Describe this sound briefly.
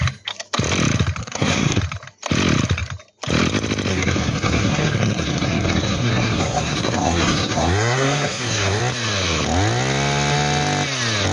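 A 23cc two-stroke brush cutter engine, started on the pull cord: a few short pulls.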